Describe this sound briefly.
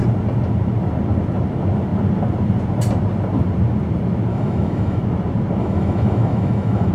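Electric train running at speed, heard from inside the driver's cab: a steady low rumble with scattered sharp clicks and knocks.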